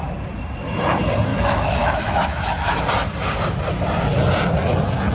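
Fighter jet flying overhead. Its engine noise is a broad rumbling rush that grows louder about a second in and stays loud.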